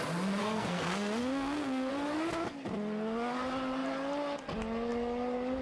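Audi Sport Quattro S1 Group B rally car's turbocharged inline five-cylinder engine accelerating hard, its pitch climbing and dropping at two upshifts, about two and a half and four and a half seconds in.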